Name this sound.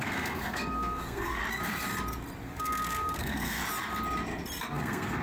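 excavator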